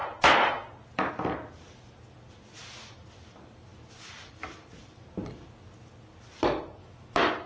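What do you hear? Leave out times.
Hammer knocking on a glued-up wooden assembly held in pipe clamps.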